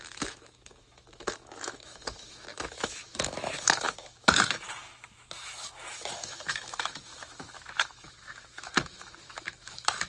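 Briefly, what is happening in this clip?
Thin plastic wrapping film crinkling and tearing as a toy capsule is unwrapped, with scattered sharp clicks and taps as the hard plastic capsule and paper insert are handled.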